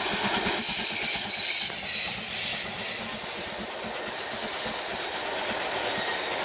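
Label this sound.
steam train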